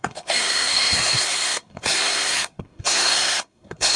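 Cordless drill-driver undoing the Phillips screws of a hammer drill's housing: four short runs, each with a steady high whine, the first the longest.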